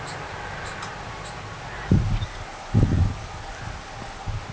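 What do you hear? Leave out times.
An insect chirping outdoors in a fast, even, high-pitched pulsing rhythm.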